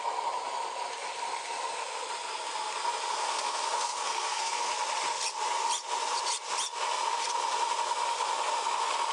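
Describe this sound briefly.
Live-steam garden-scale model locomotive hissing steadily with a thin whistling tone as it is steamed up.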